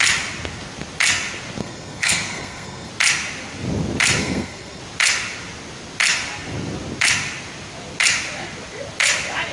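Sharp, evenly spaced clicks, about one a second, ticking steadily like a clock.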